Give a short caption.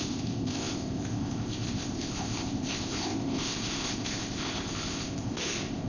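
A small plastic bag crinkling in a child's hands.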